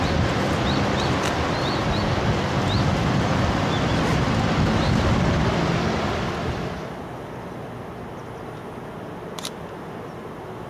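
Shallow river rushing over stones in a steady noise, with a few short bird chirps. About six and a half seconds in, the water noise drops away to quieter outdoor ambience with two short clicks near the end.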